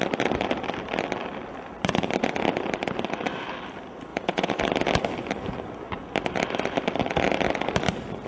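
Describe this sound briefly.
Aerial firework shells bursting in a rapid series of sharp bangs.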